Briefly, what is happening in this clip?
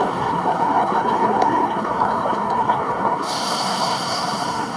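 Underwater sound picked up by a GoPro in its housing during a scuba dive: a steady watery wash with a constant hum.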